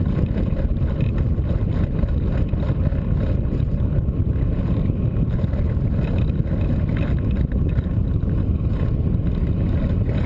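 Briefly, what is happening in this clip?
Wind rushing over the microphone of a camera mounted on a hang glider in flight: a loud, steady, low roar.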